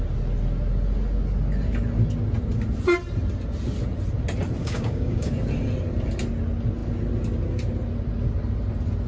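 Bus diesel engine idling with a steady low rumble; about three seconds in, one short vehicle horn toot. A few light knocks follow.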